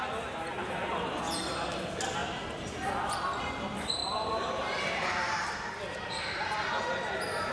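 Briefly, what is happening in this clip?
Several people talking at once, echoing in an indoor gym, with a basketball bouncing on the hardwood court now and then.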